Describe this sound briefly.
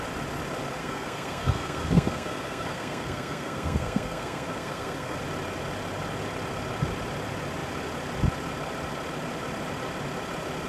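A vehicle engine idling steadily.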